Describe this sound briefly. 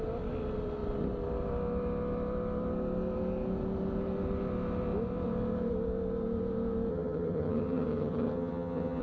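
Sport motorcycle engine heard from on board while riding, over wind rush.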